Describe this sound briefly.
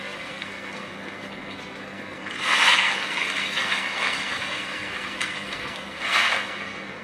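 Scrap metal crashing and clattering as it is handled by an Atlas material handler's lifting magnet.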